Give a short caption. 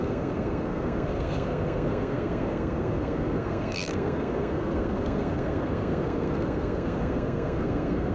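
Steady low wind rumble on the microphone, with a handful of short sharp clicks scattered through it.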